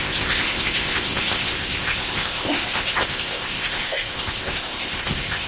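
Heavy rain pouring down steadily on a concrete patio, with runoff spilling off the roof edge and splashing onto the concrete.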